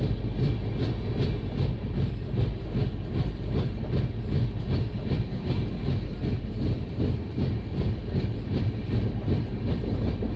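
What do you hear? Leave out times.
Passenger train running at speed: a steady rumble of wheels on rail.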